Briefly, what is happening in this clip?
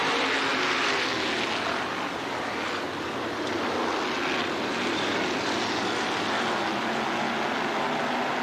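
Several dirt-track modified race cars' engines running together as the field circles the track, loud and continuous. The engine pitch rises and falls as cars pass.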